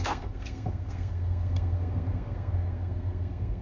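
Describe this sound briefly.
Inside a railway carriage: a steady low rumble, with a few sharp knocks and clunks at irregular moments.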